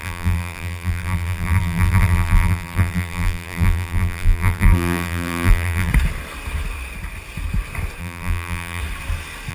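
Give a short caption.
Heavy wind buffeting and rumble on a helmet-mounted camera's microphone while riding a dirt bike over a rough trail, with knocks from bumps. The bike's engine is faint under the wind, its pitch rising and falling briefly a few times as it revs.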